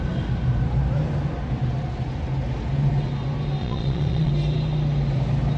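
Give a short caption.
Steady low engine hum and road noise from a car driving in slow city traffic, heard from inside the moving car.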